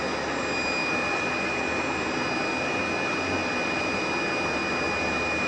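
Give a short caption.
Steady background hiss with a thin, steady high-pitched whine running through it; no distinct events.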